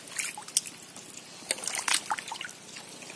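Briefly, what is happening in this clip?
Hands sloshing and patting through shallow muddy water, with small irregular splashes and drips.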